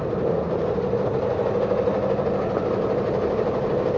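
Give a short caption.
Steady hum of idling vehicle engines in slow city traffic, with a box truck close alongside.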